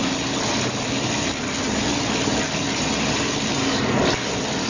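Water running steadily from the tap into a porcelain bathtub, a constant splashing rush.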